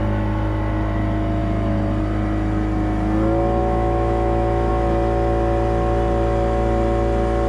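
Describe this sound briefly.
A small boat's engine running under way, loud and steady.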